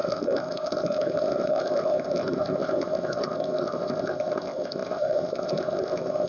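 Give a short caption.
Scuba breathing through a regulator underwater: long bubbling exhalations.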